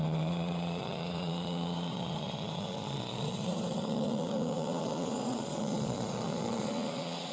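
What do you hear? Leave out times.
Diesel engine of a John Deere Super Stock/Pro Stock pulling tractor at full power pulling the sled.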